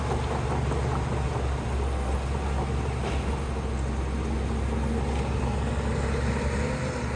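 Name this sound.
bulldozer engine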